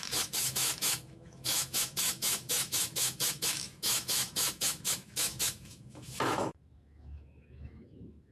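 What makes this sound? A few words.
rubbing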